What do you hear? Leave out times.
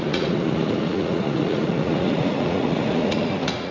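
Power hammer striking a hot Damascus steel billet in rapid, evenly spaced blows to draw it down, over a steady rumble.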